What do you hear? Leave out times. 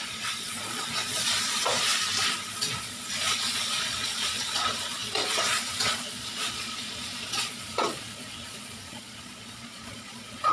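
Beef and onion slices being stirred with a spatula in a stainless steel wok: scattered clinks and knocks of the spatula against the pan over a light sizzle of frying.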